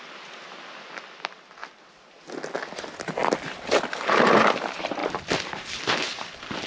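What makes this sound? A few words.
footsteps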